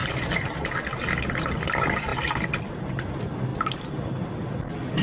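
Water poured from a jug into a pot of broth, splashing and dripping. It thins out over the last couple of seconds, with one short knock near the end.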